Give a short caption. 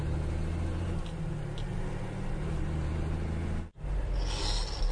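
A dump truck's diesel engine running steadily.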